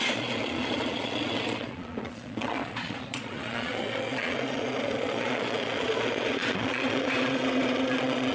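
Battery-powered toy garbage truck's motorized side-loader arm whirring steadily as it moves the bin, with a few sharp plastic clicks.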